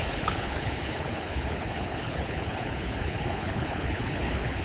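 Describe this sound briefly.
Ocean surf washing onto a sandy beach, a steady rushing noise.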